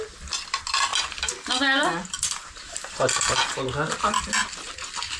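Ceramic plates and bowls clinking and tapping as dishes of food are handled and set down, a scatter of sharp clinks at irregular moments, with brief talk between them.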